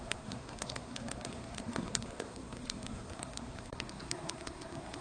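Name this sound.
clay mixing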